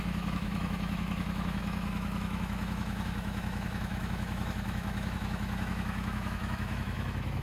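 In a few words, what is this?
motorcycle engine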